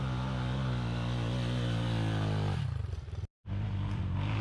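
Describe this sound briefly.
Enduro motorcycle engine under hard throttle as it is ridden, its pitch repeatedly rising and falling with the revs.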